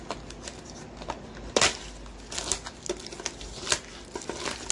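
Crinkling and scattered light clicks of packaging being handled as a Pokemon card tin is taken up to be opened, with sharper crackles about two seconds in and again near four seconds.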